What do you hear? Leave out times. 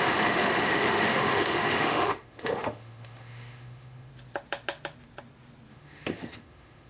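Baratza Vario burr coffee grinder running, its motor driving newly fitted steel burrs through coffee beans at the coarsest grind setting.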